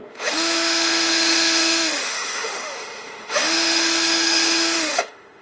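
Cordless drill drilling pilot holes through a template into the edge of a plywood panel, in two runs. The first run's motor whine slowly falls in pitch as it winds down. The second stops abruptly a little after four and a half seconds in.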